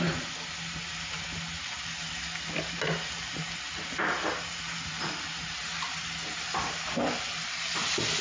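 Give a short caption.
Carrot strips, onion and ginger frying in a hot pan, a steady sizzle with scattered scrapes and taps of a spatula stirring them against the pan.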